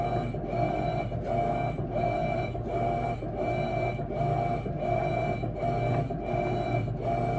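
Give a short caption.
Electrolux top-loading washing machine agitating clothes in soapy water.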